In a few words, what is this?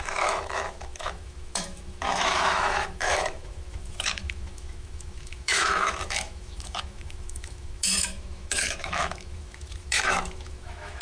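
stirring spoon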